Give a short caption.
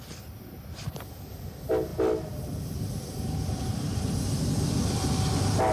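Union Pacific diesel locomotive UP 3060, leading a coal train, sounds its horn in two pairs of short blasts. Its engine and wheel rumble grow steadily louder as it draws close.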